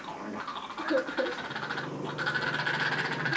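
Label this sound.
dog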